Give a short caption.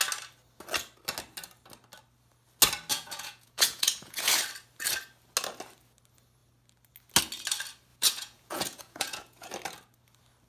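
Heavy boots stamping on and kicking the smashed remains of an old tube radio on a concrete floor: repeated crunching and cracking of cardboard and plastic with a clatter of small metal pieces, in bursts separated by short pauses.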